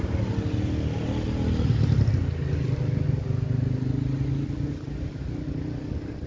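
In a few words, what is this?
engine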